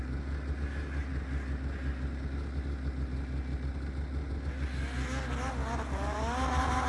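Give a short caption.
2002 Ski-Doo MXZ 800 snowmobile's two-stroke twin engine revving in repeated pulls.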